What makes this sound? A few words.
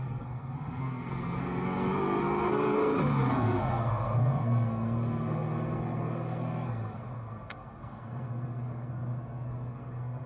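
car engine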